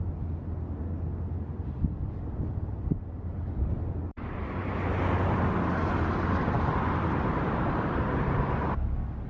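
Noise of a moving road vehicle heard from inside: a steady low rumble at first, then, after a sudden cut about halfway, a louder rushing road and wind noise that stops abruptly near the end.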